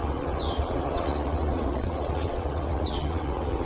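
Outdoor ambience: a steady high-pitched insect drone over a low rumble, with three short falling bird chirps about a second apart.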